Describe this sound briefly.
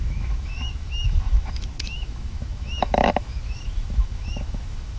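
Mute swan cygnets peeping.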